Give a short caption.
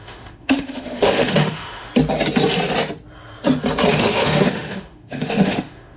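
Irregular bursts of rustling and clatter, about four of them, from objects being handled and moved close to the phone's microphone.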